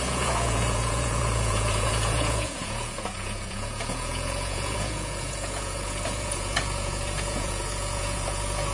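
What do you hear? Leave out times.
JCB 3DX backhoe loader's diesel engine running and changing speed as it works the front loader bucket.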